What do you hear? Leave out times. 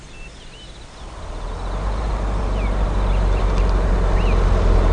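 A car driving on a dirt track.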